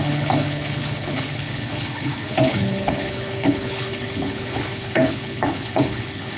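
Wooden spatula stirring and scraping chicken pieces through a thick creamy tomato sauce in a nonstick frying pan, with irregular soft knocks against the pan, while the food sizzles faintly.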